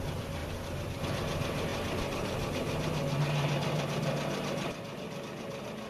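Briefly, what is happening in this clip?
Sewing machine stitching through a layered quilt in a fast, even rhythm over a low hum.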